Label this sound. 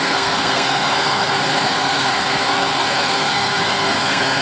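rotary tool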